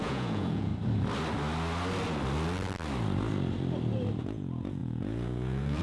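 Yamaha 450cc single-cylinder four-stroke engine in a shifter kart, revving up and down over and over as the kart pulls away and drives off.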